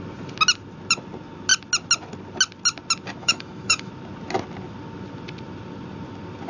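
A quick run of about ten short, high-pitched squeaks over three seconds or so, with one fainter squeak after, as a pet rat grabs and tugs at a plush lion toy.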